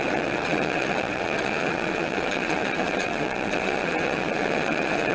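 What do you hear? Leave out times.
Heavy rain beating steadily on a car's windshield and roof, heard from inside the car, with a low steady rumble underneath.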